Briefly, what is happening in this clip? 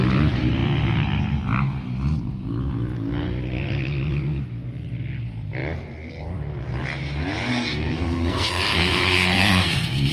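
Motocross motorcycles running on a dirt track, engines revving up and falling back over and over with throttle and gear changes.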